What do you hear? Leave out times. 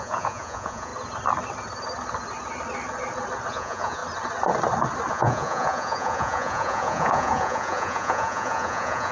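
Renault Triber's three-cylinder petrol engine running at low speed as the car creeps closer over rough dirt, slowly growing louder.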